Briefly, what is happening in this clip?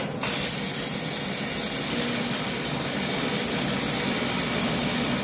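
AC TIG welding arc on a magnesium VW engine case.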